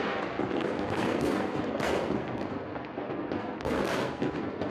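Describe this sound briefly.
Fireworks going off all over a city: a dense, continuous crackle of many distant rockets and firecrackers.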